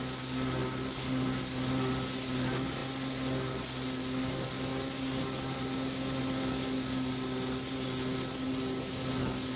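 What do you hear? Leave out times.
1993 Kawasaki 650SX stand-up jet ski's two-stroke twin engine running steadily at cruising speed, with the hiss of water and spray rushing along the hull.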